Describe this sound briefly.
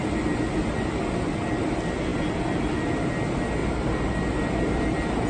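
Steady machinery noise of a power-cable extrusion line running: motors and drives of the take-up reel and belt haul-off humming, with a faint steady whine above.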